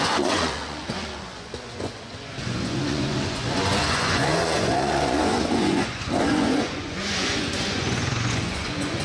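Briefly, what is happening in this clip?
Enduro dirt-bike engines revving hard and unevenly, the pitch rising and falling again and again as the bikes labour up a steep, loose slope.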